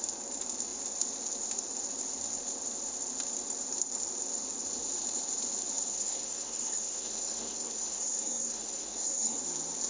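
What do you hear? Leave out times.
Onions and diced tomatoes sizzling in butter in a nonstick frying pan.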